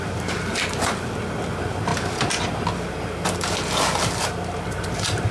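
Plastic food containers and dishes clicking and rattling as they are handled and taken off refrigerator shelves: scattered light clicks and rustles, busiest about three and a half seconds in, over a low steady hum.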